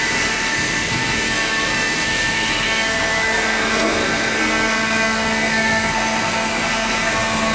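Hydraulic paper baler running: the motor and hydraulic pump make a steady hum and whine.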